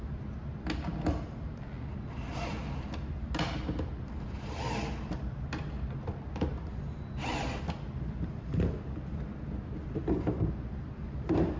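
A hard plastic electrical box and a small cordless power tool being handled: scattered knocks and clatter, the sharpest near the end, with a few short bursts of noise in between rather than a sustained run of drilling.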